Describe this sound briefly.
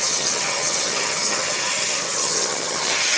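Vacuum cleaner running steadily with its brush nozzle drawn through a cat's fur.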